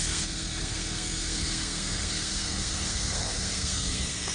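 Compressed-air paint spray gun spraying, a steady hiss, over a steady low hum.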